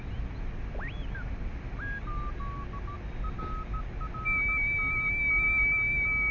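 Audio of a one-transistor J310 JFET regenerative receiver tuned across the 40-meter CW band, heard off a headphone earpiece: whistles sweeping up in pitch as the tuning knob is turned, then a Morse code station keying a beat tone on and off. About four seconds in, a louder steady whistle from a second signal joins it.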